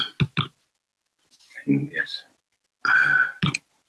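A few short, sharp clicks, twice in quick succession about half a second in and again near the end, with quiet muttered words between them.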